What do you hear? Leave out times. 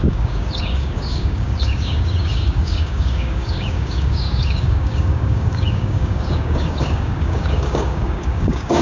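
Small birds chirping over a steady low rumble.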